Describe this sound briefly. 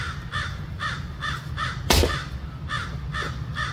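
Sharp blows of a splitting tool striking wet, stringy firewood rounds.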